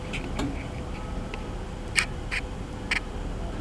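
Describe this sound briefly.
Steady low background hum with a few scattered sharp ticks.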